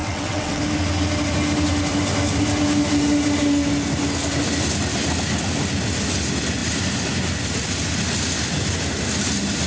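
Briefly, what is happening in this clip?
Class 66 diesel-electric freight locomotive passing close by.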